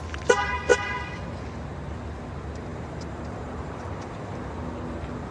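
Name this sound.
car horn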